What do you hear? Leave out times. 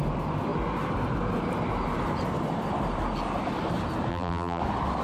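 Wind buffeting the camera's microphone: a steady low rumbling noise with no pauses.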